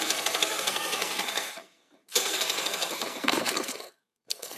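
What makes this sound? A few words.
clatter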